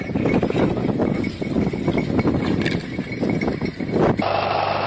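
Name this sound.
tractor engine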